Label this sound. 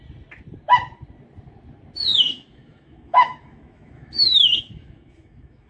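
dog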